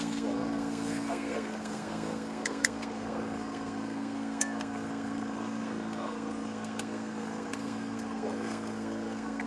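A steady engine idle whose pitch steps slightly lower about one and a half seconds in, with a few sharp metallic clicks of a racing safety harness being buckled and adjusted.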